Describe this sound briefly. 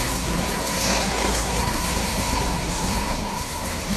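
Maxis automatic carpet washing machine running, its rotating brush discs scrubbing a wet, foamy carpet: a steady motor hum under a dense hiss of brushes and water.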